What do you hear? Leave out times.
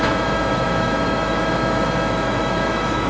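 EmcoTurn 360 CNC lathe with its live tool running at a slow 500 RPM just after start-up, giving a steady whine made of several constant tones over a mechanical hum.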